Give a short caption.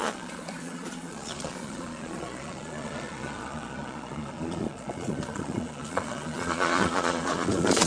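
1999 Jeep Cherokee driving slowly on a dirt forest trail.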